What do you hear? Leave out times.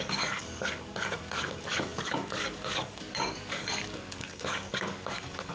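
Metal spoon stirring a thick yogurt-and-spice marinade in a bowl: wet mixing with irregular clinks and scrapes of the spoon against the bowl's side.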